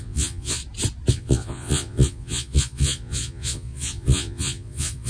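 Ink blending tool scrubbed back and forth over embossed textured paper, a faint rhythmic swishing of about four strokes a second.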